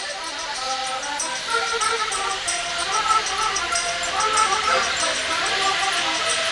Estacao da Regua, Portugal. Mapa Sonoro do rio Douro. Peso da Reguas railway station. Douro River Sound Map
10 July 2010, 16:45